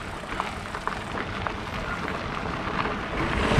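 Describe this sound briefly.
Wind and riding noise on a bicycle-mounted camera's microphone as the bike rolls over a dirt trail, with small clicks and crunches from the tyres.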